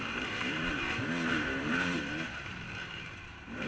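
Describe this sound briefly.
Motocross dirt bike engine under hard riding, its pitch rising and falling with the throttle.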